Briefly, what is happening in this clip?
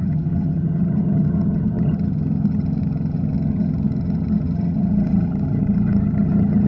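Yamaha XT 600 single-cylinder four-stroke engine running under way, heard from the bike itself with wind rush.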